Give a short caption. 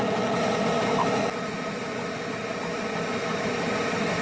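Flux Beamo desktop CO2 laser engraver running an engraving pass over a wooden board: a steady mechanical whir from the machine's fans and moving laser head.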